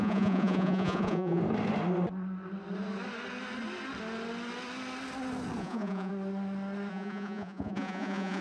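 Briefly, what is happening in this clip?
Race car engines revving hard, one car after another. Each climbs in pitch through the gears with quick drops at the shifts. The sound changes abruptly several times as one car's engine gives way to the next.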